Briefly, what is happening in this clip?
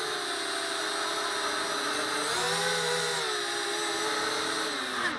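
Brushless motors and propellers of a ZMR250 racing quadcopter (Emax 2204 2300kv motors on a 4S lipo) whining, the pitch rising and falling with the throttle.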